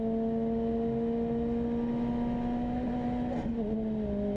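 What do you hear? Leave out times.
Renault Clio RS's four-cylinder engine running at high, nearly steady revs, heard inside the stripped, roll-caged cabin over tyre and road noise.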